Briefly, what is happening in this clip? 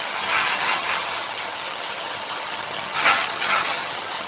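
Steel parts of a chalk making machine frame clanking and knocking as they are handled and fitted, with a few sharp metal knocks.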